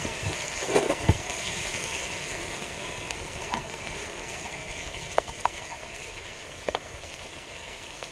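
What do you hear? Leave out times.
Strips of bacon sizzling in a nonstick frying pan.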